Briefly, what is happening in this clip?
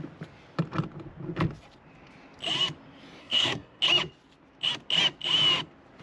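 Cordless drill driving a windshield cut-out wire winder, pulling the cutting cord through the urethane.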